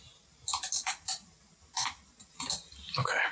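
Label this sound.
mouth sounds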